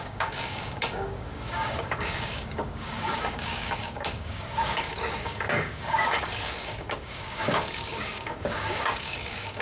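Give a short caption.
Ratchet wrench clicking in repeated short strokes as the 1.8L QG18DE engine is turned over by hand. This is done to check that the freshly set timing is right and the valves do not hit.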